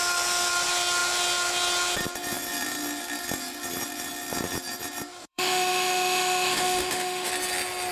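Dremel-style rotary tool with a small grinding bit running at a steady high whine while grinding the end of a steel bicycle frame tube down to a fine miter. A click about one and a half seconds in, then a rougher grinding rasp; the sound breaks off for an instant past the middle and resumes.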